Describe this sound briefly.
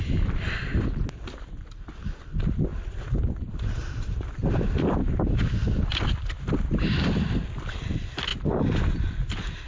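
Wind buffeting the microphone.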